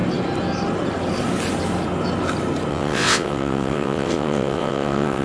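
Distant ship engines droning steadily across the harbour water, with a single short sharp click about three seconds in.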